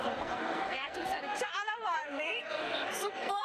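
Speech only: people talking into an interview microphone, several voices chattering over one another with a crowd behind.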